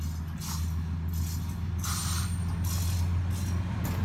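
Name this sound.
passenger train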